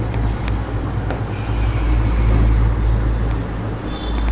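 Chalk scraping along a chalkboard as straight axis lines are drawn, with one longer stroke about one and a half seconds in, over a steady low hum.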